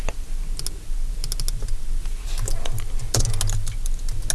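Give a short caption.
Typing on a computer keyboard: irregular runs of key clicks with short pauses, over a low steady hum.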